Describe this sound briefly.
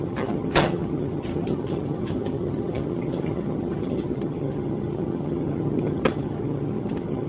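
Newborn puppies suckling at their mother.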